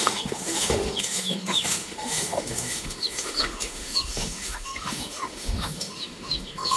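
Chickens clucking and chirping, with many short, high, falling chirps scattered throughout.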